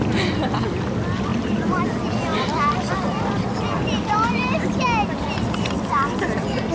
Oyonnax, France - Lac Genin (Oyonnax - Ain)
Lac Genin (Oyonnax - Ain)
Dernier week-end avant la rentrée scolaire
Le soleil joue avec les nuages, la température de l'eau est propice aux baignades
la situation topographique du lac (dans une cuvette) induit une lecture très claire du paysage sonore.
ZOOM F3 + Neuman KM184
28 August 2022, ~12:00